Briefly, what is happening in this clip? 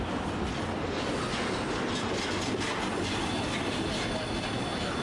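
Double-stack container freight cars rolling past at close range, wheels running over the rails at a steady level.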